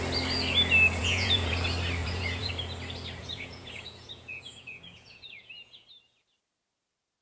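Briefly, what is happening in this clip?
Small birds chirping and trilling over a steady low drone.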